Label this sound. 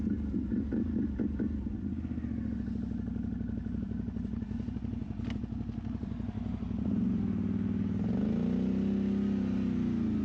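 ATV engine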